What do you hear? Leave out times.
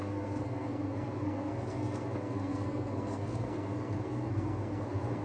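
Chicken wings deep-frying in hot oil.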